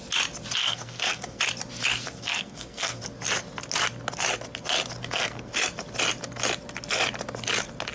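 Salt shaker being shaken over a bowl, the salt grains rattling inside it in a steady run of about two shakes a second.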